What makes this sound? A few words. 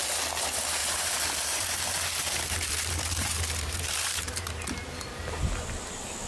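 aluminium foil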